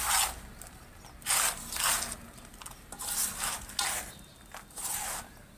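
Hands scraping and raking through gritty potting soil in a shallow basin, a series of about six short scratchy rustles, with a sharp click about four seconds in.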